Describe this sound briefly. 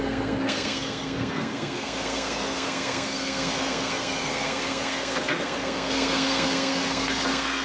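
Kotec newRun5 CNC beam drilling and band-saw line running, with a steady machine hum and a few sharp metal clanks as the steel H-beam is fed and clamped.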